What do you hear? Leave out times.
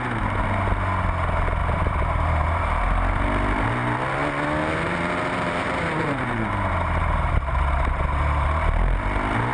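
Onboard sound of a supermoto racing motorcycle's engine at racing pace.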